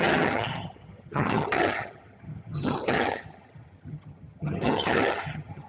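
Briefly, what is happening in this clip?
Squash rally.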